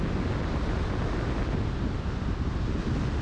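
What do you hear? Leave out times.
Wind buffeting the microphone in a steady low rumble, over the wash of choppy open sea.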